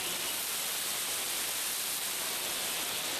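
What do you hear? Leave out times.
A pack of 116cc underbone racing motorcycles passing close at racing speed.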